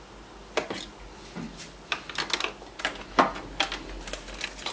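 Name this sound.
waffle iron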